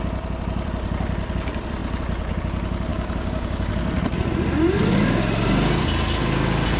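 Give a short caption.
Briggs & Stratton Vanguard 18 hp V-twin engine on a Lucas Mill swing-blade sawmill, running steadily at idle.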